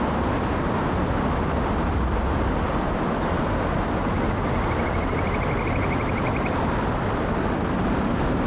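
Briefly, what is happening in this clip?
Steady rush of flowing river water.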